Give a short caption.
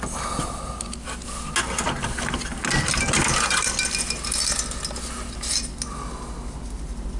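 A desktop PC's CPU cooler being unclipped and lifted off the motherboard by hand: irregular clicks, knocks and clinks of its plastic fasteners, duct and metal heatsink.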